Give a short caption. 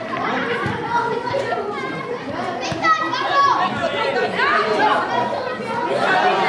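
Many overlapping voices of spectators and young players chattering and calling out.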